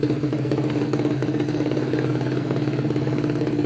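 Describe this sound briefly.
Yamaha Mio scooter's single-cylinder four-stroke engine running steadily near idle while it is being tuned.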